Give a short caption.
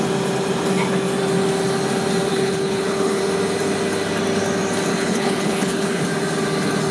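Vacuum brick-laying machine running steadily: a constant engine drone with a steady whine held at one pitch.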